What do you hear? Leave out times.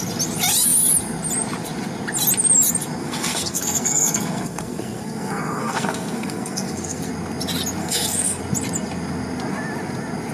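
Macaques giving high-pitched squeaks and squeals.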